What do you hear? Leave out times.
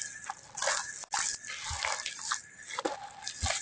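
Bare hands mixing and squeezing a mashed-potato kebab mixture with flour and cheese worked into it: an irregular run of short, soft, sticky sounds.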